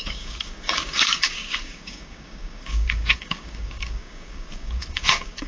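Small screwdriver tip clicking and scraping against the plastic catches of a Makita autofeed screwdriver attachment, pushing in its clips to release the guide box shoe nose piece. Scattered light clicks and taps, with one sharp click about five seconds in.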